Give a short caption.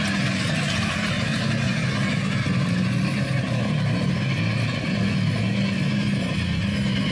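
A motor running steadily and loudly, with a low pulsing drone.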